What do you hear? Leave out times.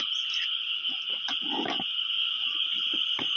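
A steady, high-pitched chorus of calling frogs and insects, with scattered sharp clacks of freshwater mussel shells knocking together as they are handled and moved into a basket.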